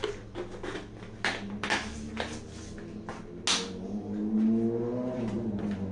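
Clicks and knocks of plastic seasoning jars being handled and set down on a kitchen counter, a quick irregular run with the loudest knock a little over three and a half seconds in.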